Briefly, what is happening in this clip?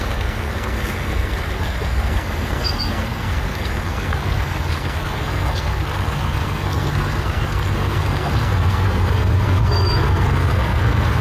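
Creek water running steadily, an even rushing flow.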